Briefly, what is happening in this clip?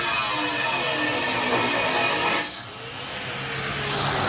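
Angle grinder with a cut-off wheel cutting through a thin metal bar.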